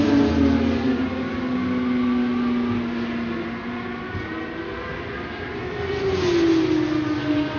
Scratchers Ln, West Kingsdown, Longfield, UK - British Superbikes 2005 ... 600 ...
British Superbikes 2005 ... 600 free practice one (contd) ... one point stereo mic to minidisk ...
26 March